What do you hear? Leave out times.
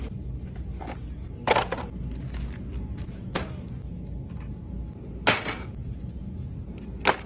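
Scattered sharp clicks and taps of plastic retail packaging and products being handled and lifted from shelf hooks, over a steady low background hum.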